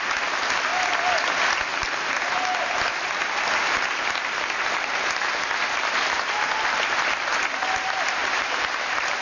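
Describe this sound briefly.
Audience applauding steadily, a dense even clatter of many hands clapping.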